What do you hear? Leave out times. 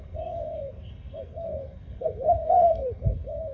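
Spotted dove cooing: a long series of short, rising-and-falling coos.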